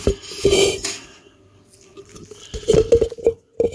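Light clinks and knocks of small metal parts and glassware being handled: crocodile-clip leads, batteries and a glass jug in a stainless-steel sink. A brief rustle comes about half a second in, then a quick cluster of clinks about three seconds in.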